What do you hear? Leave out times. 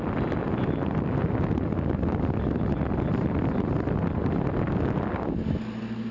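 Electric fan blowing hot air off the wood-stove heat exchanger's radiator, a loud steady rush of air buffeting the microphone.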